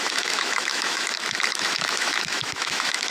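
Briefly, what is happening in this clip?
Torrential rain, a dense stream of sharp drop hits close by, over the steady rush of muddy floodwater surging over a flooded crossing.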